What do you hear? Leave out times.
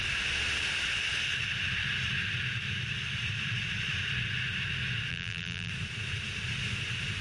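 Adventure motorcycle riding along at a steady cruising speed: engine drone mixed with wind buffeting on a helmet-mounted camera.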